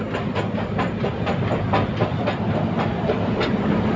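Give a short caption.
Nilgiri Mountain Railway X-class steam locomotive moving slowly in.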